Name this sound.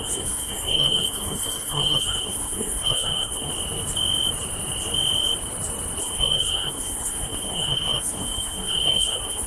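cricket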